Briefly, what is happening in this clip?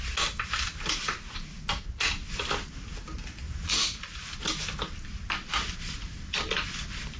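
Irregular sharp metallic clicks and knocks from hand tools working the main bolts on an aluminium BMW N55 engine block, as the bolts are loosened for bedplate removal.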